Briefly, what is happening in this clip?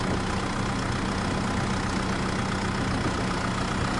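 Farm tractor's diesel engine running steadily.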